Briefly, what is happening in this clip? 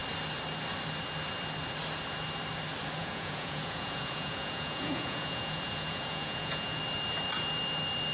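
Steady hum of shop machinery with a constant high whine, from the sheet-loading material handler and the CNC punch/plasma machine, with a few light knocks.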